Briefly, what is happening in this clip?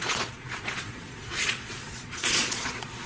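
Plastic comic book bags with backing boards crinkling and slapping against each other as a stack of bagged comics is flipped through, in irregular short bursts.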